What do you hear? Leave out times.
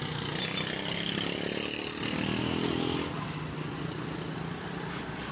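Street traffic: a steady low engine hum.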